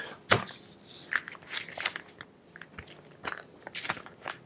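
Intermittent crinkling and light clicks from small plastic-wrapped items and paper being handled on a tabletop, with a few sharper taps among them.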